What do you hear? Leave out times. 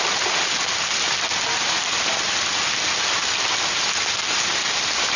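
Soft steady rain ambience: an even hiss of rain falling on a surface with scattered drops.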